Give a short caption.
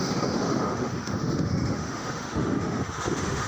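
Strong wind buffeting the microphone, over the wash of choppy river water.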